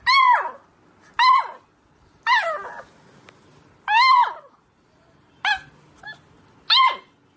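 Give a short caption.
Beagle puppy play barking.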